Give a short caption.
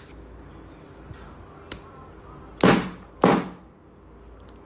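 Scattered light clicks.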